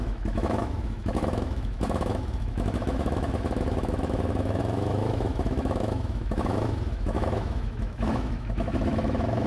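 Paton racing motorcycle's Kawasaki 650 parallel-twin engine running just after start-up and being revved with a quick series of throttle blips, a longer rise in revs in the middle, then more blips.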